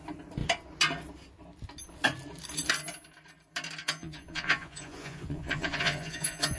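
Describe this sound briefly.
Irregular mechanical clicking and clanking of metal parts as a homemade crane works at lifting a scrap washing machine, over a steady low hum.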